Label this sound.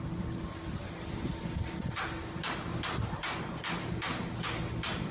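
crossing bell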